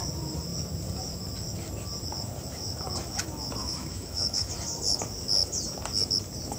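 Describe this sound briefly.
Insects calling in the vegetation.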